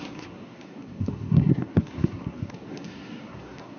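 A cluster of dull knocks and thumps as a poster easel is carried in and set up, with one sharp knock about two seconds in.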